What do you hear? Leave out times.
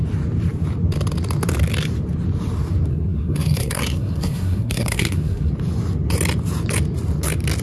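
Fabric shears trimming excess fusible interfacing from the edge of a fused fabric piece.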